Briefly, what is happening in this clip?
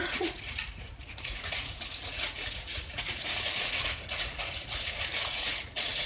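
Paper and plastic rustling and crinkling as a glossy magazine and packaging are handled and the pages are opened.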